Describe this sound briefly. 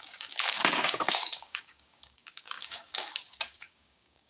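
Foil-lined plastic wrapper of a Sunfeast Hi-Fi cookie packet being torn open and crinkled by hand.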